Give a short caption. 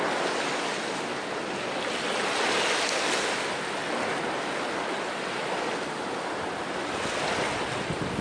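Small ocean waves washing onto a sandy beach.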